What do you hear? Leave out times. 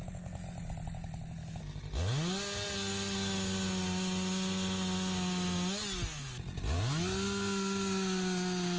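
Two-stroke chainsaw bucking a hardwood log at full throttle, the engine pitch sagging slightly under load.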